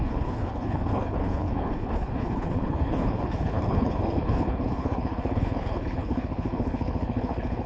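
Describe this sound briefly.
Suzuki DR-Z400's single-cylinder four-stroke engine running steadily at low revs as the bike slows for a junction and stops at traffic lights.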